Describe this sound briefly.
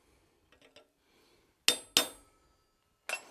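Hammer striking a hand-held chisel-edged tool to cut a mouth line into the hot steel of a forged ram's head clamped in a vise block. About ten sharp metal strikes with a brief ringing, in small groups with pauses between.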